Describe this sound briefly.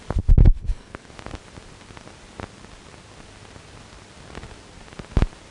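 Blank soundtrack of a silent newsreel film.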